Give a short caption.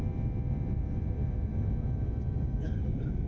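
Jet airliner cabin noise in flight: a steady, loud low rumble of engine and airflow, with a steady whine from the turbofan engines laid over it.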